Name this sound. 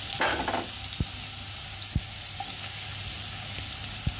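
frying oil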